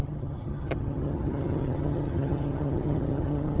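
Road traffic: a low, steady rumble of car engines and tyres that grows gradually louder as a car approaches, with a single faint click about a second in.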